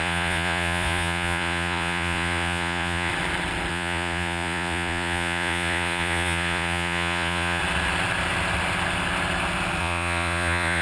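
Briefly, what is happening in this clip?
Paramotor engine and propeller droning steadily in flight, with rushing air.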